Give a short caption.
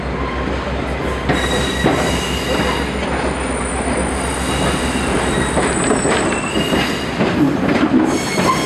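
Scenic-railroad open-air passenger car rolling along the track: its steel wheels squeal in thin high tones and clack over the rail joints.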